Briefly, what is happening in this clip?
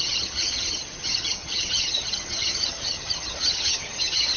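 Steady high-pitched insect chorus with bird calls over it.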